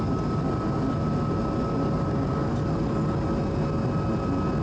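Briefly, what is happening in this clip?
Steady cabin noise inside an Airbus A220: an even, low rush with two faint steady tones above it.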